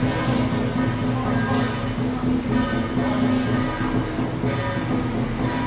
大仁街, Tamsui District - Traditional festival
Traditional festival parade, Firecrackers
Zoom H2n MS+XY
New Taipei City, Taiwan, 9 May 2015